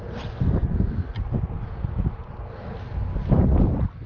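Wind gusting across the camera microphone: an uneven low rumble that swells and drops, strongest near the end.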